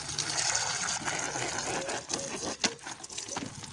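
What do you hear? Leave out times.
A stream of water spraying onto a Muscovy duck's feathers and splashing on the wooden slats of its cage.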